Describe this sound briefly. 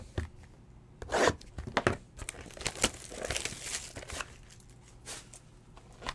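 Paper and cardboard being handled: irregular rustling, crinkling and scraping with light clicks as a paper insert sheet is shuffled and a Panini Infinity Football card box is opened.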